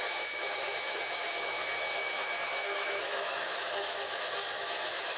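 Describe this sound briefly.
Steady, even hiss like static.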